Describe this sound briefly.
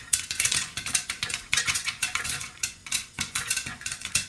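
Popcorn kernels popping inside a closed pressure cooker.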